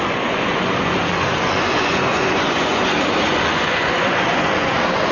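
Steady rushing outdoor traffic noise with jet engines at taxi idle blended in, no single event standing out.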